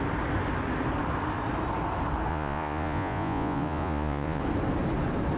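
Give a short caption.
Airbus A321neo's twin Pratt & Whitney geared turbofan engines at takeoff thrust during the takeoff roll: a loud, steady roar with a faint droning tone underneath.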